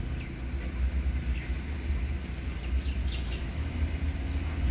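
Steady low rumble with a few faint, short high chirps.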